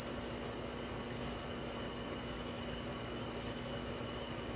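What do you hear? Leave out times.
Night insect chorus: one steady, unbroken high-pitched trill.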